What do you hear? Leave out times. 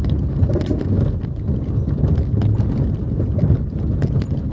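A car driving over a rough, stony dirt track, heard from inside the cabin: a steady low rumble with frequent clicks and knocks from gravel and stones under the tyres.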